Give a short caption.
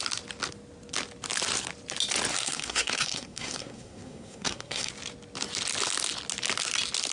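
Plastic packaging and cellophane wrappers crinkling in irregular bursts as hands rummage through a pile of wrapped party favors.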